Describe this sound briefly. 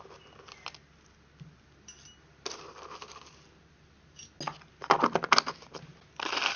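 A clear plastic zip bag crinkling as it is handled and filled.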